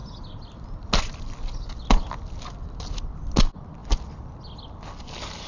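A sneaker stomping on water beads (Orbeez) and cups on wet pavement, crushing them: three loud stomps about a second apart and a lighter one after, with small crunches between.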